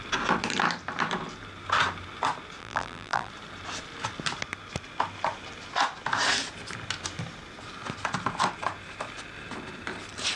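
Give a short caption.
Dog working a Nina Ottosson plastic treat puzzle with paws and nose: irregular clicks, knocks and clatter as the plastic sliding tiles and pegs are shoved about on a wooden floor, with a few louder knocks.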